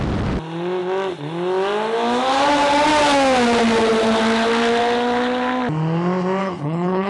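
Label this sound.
car engine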